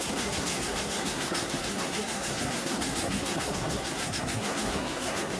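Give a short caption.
Steam locomotive 621 working its train up a grade: a steady, loud, unbroken noise of the engine running and the train's wheels on the rails.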